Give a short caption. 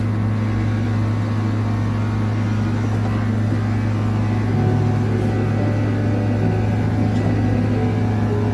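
Corded electric dog grooming clippers running with a steady low buzz as they trim a dog's coat.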